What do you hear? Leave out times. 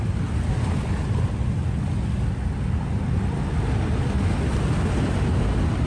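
Sea waves washing against a rocky shore with surf breaking farther out, and wind rumbling on the microphone.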